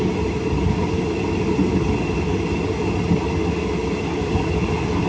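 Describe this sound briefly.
Passenger train running along the line, heard from on board: a steady rumble of wheels on the rails with some clickety-clack.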